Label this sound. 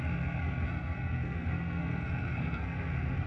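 car engine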